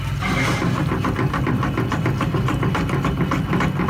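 Wire whisk beating eggs into a wet tomato sauce in an aluminium frying pan, its wires clicking rapidly against the pan at about six strokes a second, starting about half a second in, over a steady low hum.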